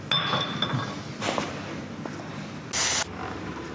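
A glass beer bottle set down on a concrete floor with a sharp clink that rings briefly, followed by lighter knocks of glass. About three seconds in, a short, loud hiss.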